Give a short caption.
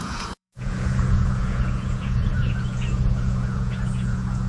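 Outdoor morning ambience: a few faint bird chirps over a steady low hum and rumble.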